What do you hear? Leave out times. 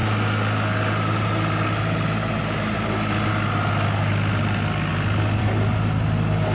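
John Deere 240 skid steer's 2.9 L three-cylinder diesel engine running steadily with a deep hum while the machine drives, turns and works its loader arms.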